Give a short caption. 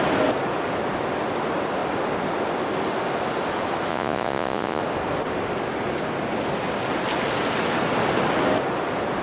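Waterfall.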